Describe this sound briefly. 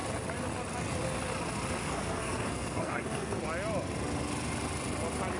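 Bajaj Platina motorcycle running along the road with three riders aboard, its engine and road noise mixed with wind on the phone's microphone.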